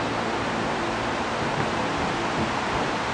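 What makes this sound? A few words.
room noise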